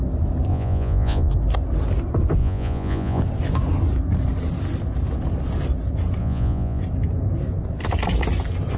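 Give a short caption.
Handling noise, footsteps and scattered light clicks from someone moving to a pickup and into its cab, over a steady low rumble.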